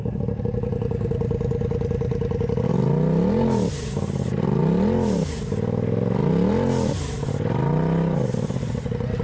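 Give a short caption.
Rock bouncer buggy's engine running at steady high revs.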